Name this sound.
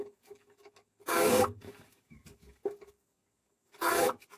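sewing machine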